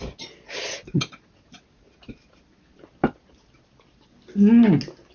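A person eating at close range: soft chewing and mouth noises, with one sharp click about three seconds in. Near the end comes a short voiced hum.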